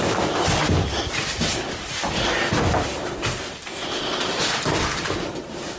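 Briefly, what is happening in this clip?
Rustling and scattered soft knocks of a Bluetti PV350 folding solar panel being pulled out of its carry case and unfolded by hand.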